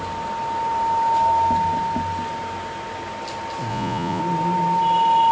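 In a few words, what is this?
tone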